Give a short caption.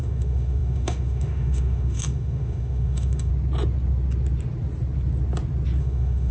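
Metal tweezers picking and peeling adhesive vinyl stencil pieces off a painted wooden board: scattered small clicks and light scrapes.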